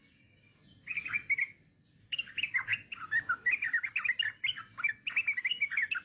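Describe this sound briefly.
Yellow-vented bulbul (trucukan) singing.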